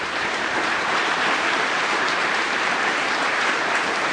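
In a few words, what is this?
applause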